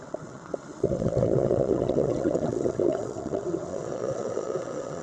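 Scuba diver's exhaled bubbles gurgling out of the regulator, starting suddenly about a second in and fading over the next few seconds. Scattered faint clicks come before it.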